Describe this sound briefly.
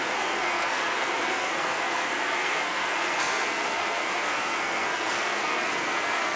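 Steady rushing noise at an even level, with no rhythm or pitched tone in it.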